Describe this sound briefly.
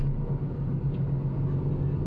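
Car driving along a paved road, heard from inside the cabin: a steady low hum of engine and tyre noise.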